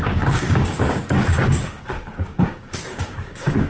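An Australian cattle dog in rough play: irregular scuffling and knocks as it scrambles about, its paws and claws scrabbling on a rug and tile floor.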